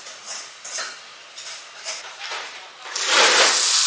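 Water poured from a metal kettle into a hot stone pot (dolsot) of cooked rice to make scorched rice, sizzling loudly against the hot stone from about three seconds in.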